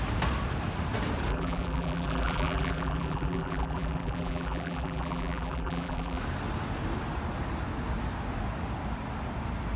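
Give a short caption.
Steady road traffic of double-decker buses, cars and vans running and passing.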